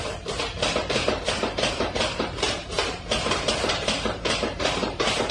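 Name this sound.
plastic bag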